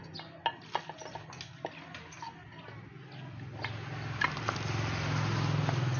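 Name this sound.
metal tools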